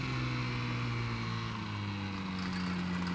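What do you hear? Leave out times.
Ultralight aircraft engine and propeller getting louder as the plane taxis closer.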